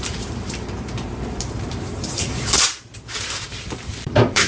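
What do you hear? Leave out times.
Doors and plastic drawers of a new Iris Ohyama IRSN-23A-S refrigerator being opened, pulled out and shut: a string of separate clicks and knocks.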